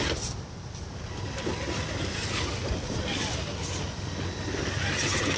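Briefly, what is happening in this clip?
Axial Wraith Spawn RC rock crawler's electric motor and geared drivetrain whirring in on-and-off bursts as it crawls over logs and rocks, with a few sharp knocks.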